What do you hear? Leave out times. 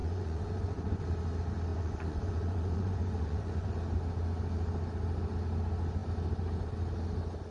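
Tipper truck's diesel engine running steadily while the dump body is raised and its sand load slides out.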